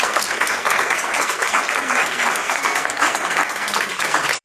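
Audience applauding: a dense patter of many hands clapping. It cuts out for a split second near the end.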